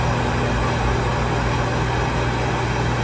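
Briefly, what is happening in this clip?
Hot air rework station blowing steadily, a constant rushing hiss with a low hum, as it heats the solder to reseat a capacitor on a PS5 motherboard.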